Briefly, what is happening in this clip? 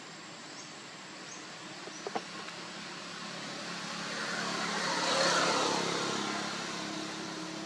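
A vehicle passing by.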